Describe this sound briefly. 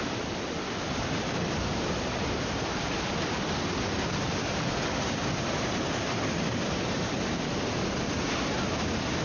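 Ocean surf washing against a rocky shore, a loud steady rush of water, mixed with wind on the microphone.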